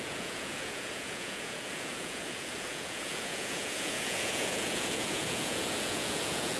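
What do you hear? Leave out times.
Ocean waves breaking and washing over a rocky shore.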